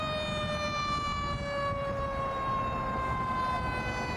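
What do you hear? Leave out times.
Fire engine's siren wailing in long, slow falls in pitch.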